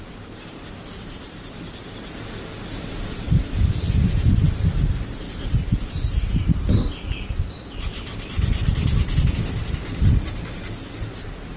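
Graphite pencil shading on a paper Zentangle tile: repeated short scratchy strokes of the lead across the paper, quiet at first and busier from about three and a half seconds in.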